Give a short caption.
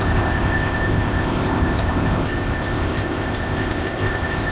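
Outdoor park ambience: a steady low rumble of distant city traffic, with small birds chirping in short, high, thin calls at intervals.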